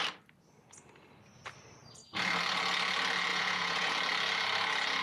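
Cordless impact wrench with a 12 mm socket hammering steadily, loosening a rear sway bar bushing clamp bolt. It starts about halfway in and is loud.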